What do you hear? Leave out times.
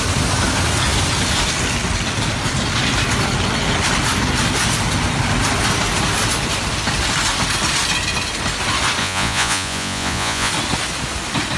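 Waves breaking on rocks, with wind buffeting the microphone.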